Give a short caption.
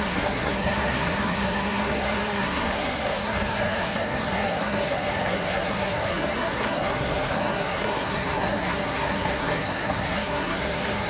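Heavy-equipment diesel engine running steadily, with a fainter steady whine above the drone.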